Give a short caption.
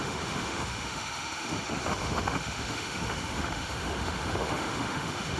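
Sign truck's engine idling steadily, with its even hum and some low rumble that swells and eases.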